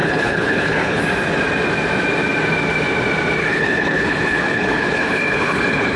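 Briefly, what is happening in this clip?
Taipei Metro Circular Line train heard from inside the car as it runs into the station: running rumble under a whine from the traction electrics that moves in stepped tones.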